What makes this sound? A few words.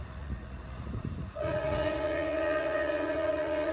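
train horn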